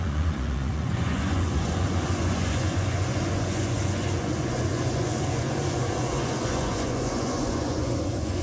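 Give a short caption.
Dirt late model race cars' engines running on the track, a steady low drone that turns fuller and brighter.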